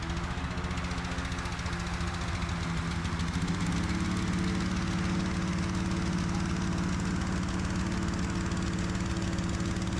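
Gasoline-engine balloon inflator fan running, its small engine and fan blades blowing air into the envelope to cold-inflate it. About three and a half seconds in, the engine is throttled up to a higher speed and then holds there steadily.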